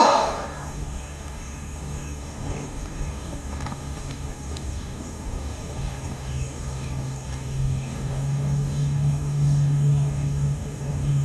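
A man's short sigh-like exclamation, falling in pitch. It is followed by a few faint clicks and then a faint, steady low hum that grows a little louder in the second half.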